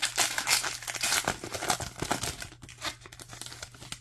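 Foil trading-card pack wrapper being torn open and crinkled by hand: a dense crackling for about three seconds that thins out and stops shortly before the end.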